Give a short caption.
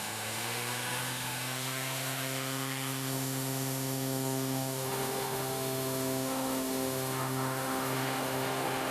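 Zenith Super701 STOL plane's ULPower engine and propeller throttling up for takeoff.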